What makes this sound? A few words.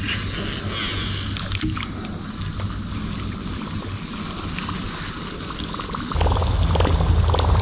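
insects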